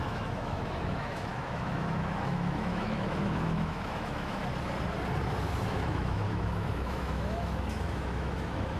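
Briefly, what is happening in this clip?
Street traffic: engines of cars on the road close by.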